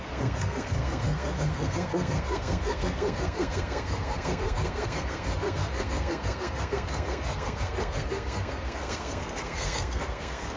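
Small hand pruning saw cutting into a tree stem, its teeth rasping through the wood in repeated back-and-forth strokes, easing off briefly near the end.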